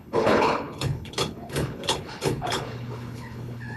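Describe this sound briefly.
Ceiling fan pull-chain switch clicked several times in quick succession, with a short louder sound just before the clicks.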